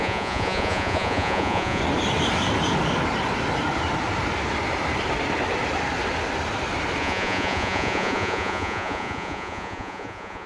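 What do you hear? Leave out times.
Electric freight train running through.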